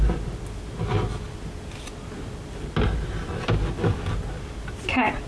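A few sharp knocks and clicks of kitchen utensils against a cutting board and a slow cooker, spaced a second or more apart, with a short burst of voice near the end.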